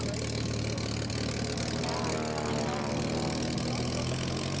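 Supermarine Spitfire Mk XVI's Packard-built Merlin V12 engine running at low taxiing power, propeller turning, as the fighter rolls past close by. About two seconds in, its pitch slides downward as it goes by.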